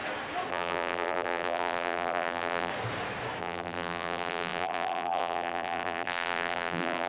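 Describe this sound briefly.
Ice rink game noise: spectators' voices and shouts over a steady din.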